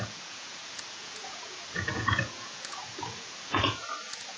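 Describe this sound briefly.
Computer keyboard typing in two short bursts.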